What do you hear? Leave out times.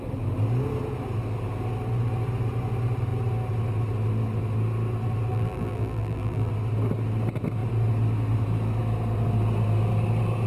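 1996 Mercury 40 hp outboard motor running in a test tank, its propeller churning the water.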